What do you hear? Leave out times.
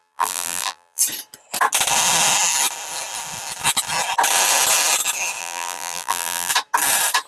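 MIG welder arc crackling on stainless steel in a string of short, abruptly starting and stopping bursts of tack welds and brief runs.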